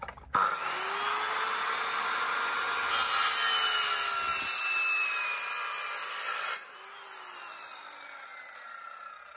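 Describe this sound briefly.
Knocks and scraping as a metal bar is handled and set in place.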